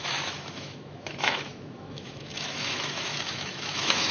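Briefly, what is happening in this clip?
Bursts of crinkling and crunching from dry cat food.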